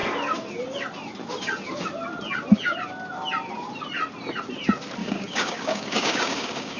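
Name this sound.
chicken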